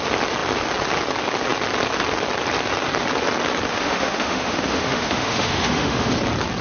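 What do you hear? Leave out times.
Heavy rain falling steadily, hitting an umbrella overhead and the paved road.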